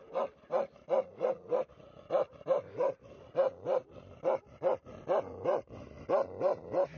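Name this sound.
dog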